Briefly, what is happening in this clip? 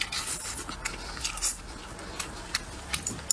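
Close-up eating sounds: chewing and biting braised pork intestines and rice, with quick, irregular wet mouth clicks and smacks and occasional chopstick taps on the bowl.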